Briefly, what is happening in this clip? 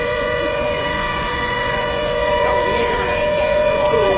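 Warning siren sounding one steady, unwavering tone, a blast warning for the controlled implosion of the apartment towers. Faint voices can be heard beneath it.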